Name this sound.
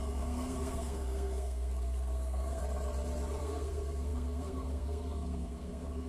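car engine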